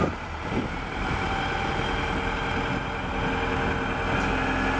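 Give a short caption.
1999 SkyTrak 10054 telehandler's diesel engine running steadily.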